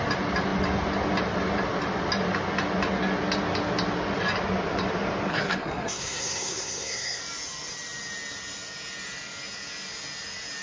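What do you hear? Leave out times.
Welding-shop work in several cut segments.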